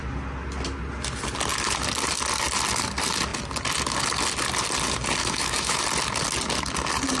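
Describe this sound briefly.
Clear plastic toy bag crinkling as it is handled and torn open, in two spells: a long one and a shorter one later. A single sharp click falls between them.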